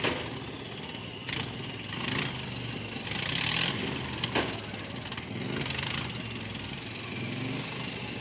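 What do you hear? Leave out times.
Modified riding lawn mower engines running and revving unevenly, their pitch rising and falling.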